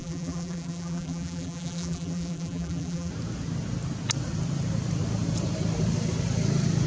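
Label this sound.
rumble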